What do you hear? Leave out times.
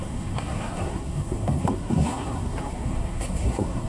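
Wind buffeting the microphone and water lapping against a small open boat's hull.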